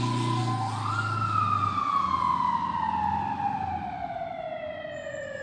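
Fire tanker's mechanical siren winding up once, then coasting down in a long, slow falling wail. A low air-horn blast sounds under it and cuts off about one and a half seconds in.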